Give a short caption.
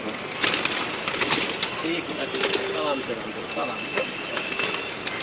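A flock of Madrasi high-flyer pigeons in a rooftop loft, cooing and fluttering, with many sharp wing claps and rustles.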